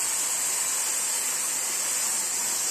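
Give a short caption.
Large sawmill band saw running steadily with its blade ripping lengthwise through a timber log: a continuous high-pitched whine and hiss.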